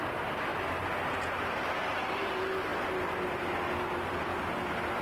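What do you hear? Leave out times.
Single-deck electric suburban train (a Sydney W set) approaching round a curve and running past, a steady rumble over its wheels and motors.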